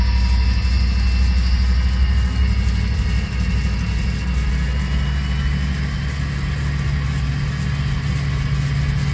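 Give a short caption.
Model-railway sound system playing the recorded diesel sound of EMD SD40-2 locomotives, an EMD 645 V16 diesel, as a steady low rumble and drone of locomotives working hard to drag a heavy train up a grade.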